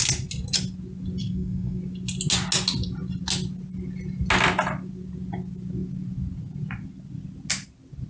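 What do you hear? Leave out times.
Small clippers snipping the support structures off a cured resin 3D-printed part: a string of sharp snaps at irregular intervals, about twenty in all.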